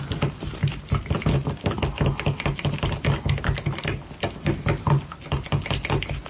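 Wooden craft stick stirring a thick acrylic paint and varnish mix in a small plastic cup, knocking and scraping against the cup's sides in quick, irregular clicks.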